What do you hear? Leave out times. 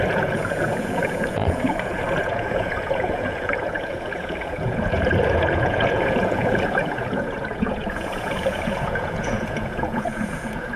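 Underwater sound picked up by a camera in its housing.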